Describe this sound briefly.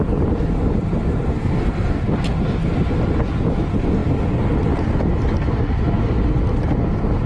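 Steady rush of wind on the microphone of a camera mounted on a racing bicycle at race speed, with road and tyre noise underneath.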